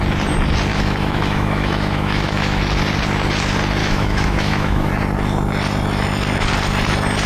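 Outdoor wind noise swelling and easing in gusts over a steady low hum.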